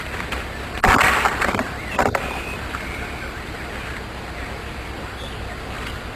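Two horned animals butting heads: a sharp crack of horn on horn a little over half a second in, a quick second knock and a short rattle after it, then a second, smaller double knock about a second later.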